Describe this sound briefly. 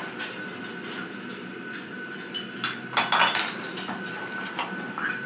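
Tableware clinking and knocking at a grill table.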